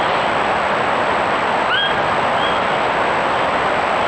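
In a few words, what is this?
animal call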